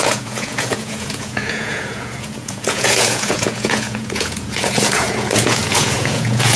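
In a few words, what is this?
plastic wrap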